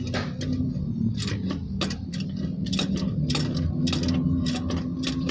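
Sharp metallic clicks and taps, irregular and about three a second, from a hand tool working on the open cylinder head of a truck's V8 diesel engine during injector replacement. A steady low hum runs underneath.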